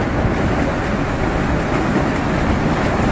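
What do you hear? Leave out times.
Hail falling hard: a dense, steady hiss and patter of hailstones striking the ground and parked cars.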